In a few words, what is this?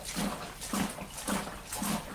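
water sloshing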